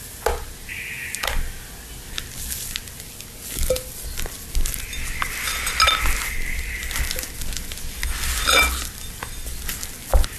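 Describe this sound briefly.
A silicone spatula folding meringue into cake batter in a glass bowl: soft squishing and scraping against the glass, broken by a few sharp clinks.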